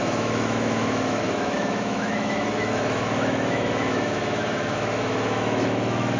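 Outrigger boat's engine running steadily at a low, even pitch.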